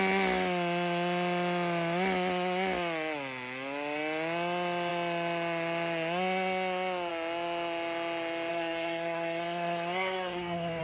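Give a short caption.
Makita 7900 two-stroke chainsaw bucking a huge white oak log, running under load in the cut.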